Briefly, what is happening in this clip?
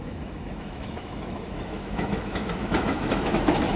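New York City Subway 7 train running in on the elevated steel structure.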